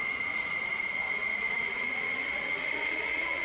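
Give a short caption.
SP-1900 electric multiple unit pulling away from rest, its traction equipment whining.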